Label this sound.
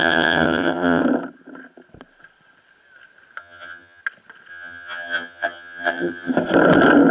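paintball marker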